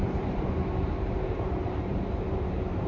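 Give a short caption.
Seibu 2000 series electric train running.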